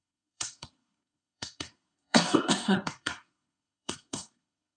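A woman's short, sharp coughs, mostly in pairs, with a longer run of coughing about halfway through.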